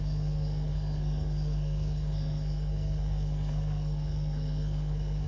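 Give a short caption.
Night insect chorus: crickets trilling steadily.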